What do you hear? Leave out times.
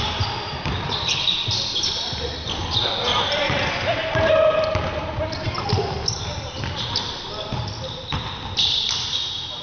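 Live game sound in a gym: a basketball bouncing on the hardwood floor in repeated sharp knocks as it is dribbled, with players' indistinct shouts ringing in the large hall.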